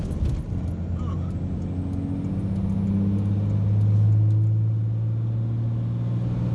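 5.9 Cummins turbo-diesel in a third-generation Dodge Ram, heard from inside the cab while driving. The engine drone grows louder toward the middle under load. A thin high turbo whistle climbs, holds, and then drops away near the end.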